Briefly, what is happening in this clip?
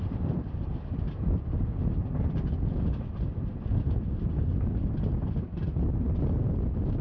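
Passenger train running, heard from aboard the coach.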